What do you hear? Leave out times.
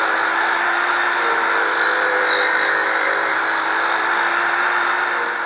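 Electric finger file belt sander running, its narrow abrasive belt filing the freshly cut sheet-metal edges of window openings in a van panel to tidy and straighten them.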